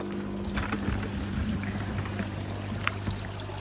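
Water pouring steadily from a koi pond filter's return pipe into the pond, a continuous splashing trickle over a low steady hum, with one short click a little past two and a half seconds in.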